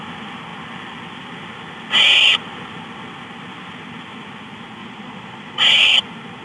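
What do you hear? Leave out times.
Barn owl nestlings giving their rasping, hissing begging call, the "snore".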